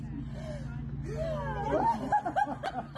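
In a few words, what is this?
laughter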